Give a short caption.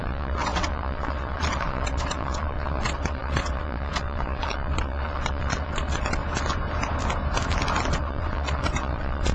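Underbody road noise from a Nissan Kix 4WD driving on a dirt road: a constant low rumble of tyres and wind with frequent sharp clicks of grit and small stones striking the underside, over a faint steady hum.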